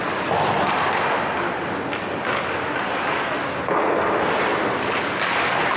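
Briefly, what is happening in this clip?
Ice hockey play in a rink: four sharp thuds against the boards, each ringing out with echo, over a steady hiss of rink noise.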